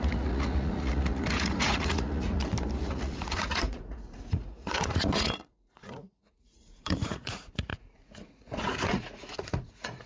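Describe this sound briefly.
Foil trading-card packs crinkling and scraping as a hand sorts through them in a cardboard box, in many short irregular rustles and clicks.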